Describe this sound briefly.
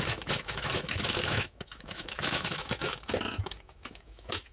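A wooden spatula scraping and squishing softened butter around a ceramic mixing bowl in quick irregular strokes as the butter is creamed by hand.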